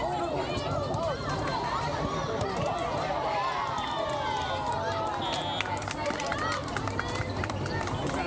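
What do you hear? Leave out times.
Many overlapping voices of players and onlookers talking and calling across outdoor volleyball courts, none clear enough to make out.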